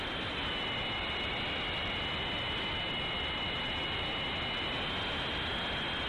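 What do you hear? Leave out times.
E-sky Big Lama coaxial electric RC helicopter in flight, heard from a camera mounted on board.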